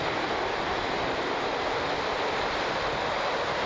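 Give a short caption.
High-horsepower street car accelerating hard.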